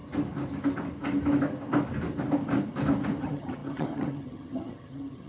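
Beko WTK104121W front-loading washing machine tumbling wet laundry in rinse water: a steady motor hum with repeated sloshing and splashing as the load drops in the drum. The tumbling dies away about four and a half seconds in as the drum comes to rest.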